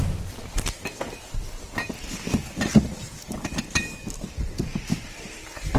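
A cardboard box of glass tumblers and other packages being set down and shifted on a car's back seat: a heavy bump at the start, then irregular knocks and rustling, with a few short high clinks, and another bump near the end.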